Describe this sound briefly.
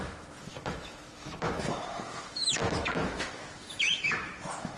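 Hands pressing and rubbing an adhesive chrome trim strip onto the edge of a car tailgate: scattered clicks and taps, with short high squeaks that drop in pitch as fingers and a cloth rub over the glossy surface.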